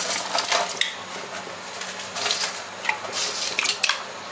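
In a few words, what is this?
pots and pans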